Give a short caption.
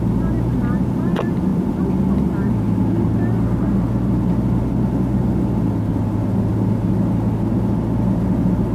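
Car engine hum and road noise heard inside the cabin while driving.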